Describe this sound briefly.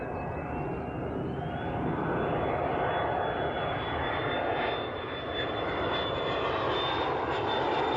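Mitsubishi F-2B fighter's single F110 turbofan engine on landing approach with gear down: a loud jet roar with a high whine that dips, climbs and falls again as the jet comes closer.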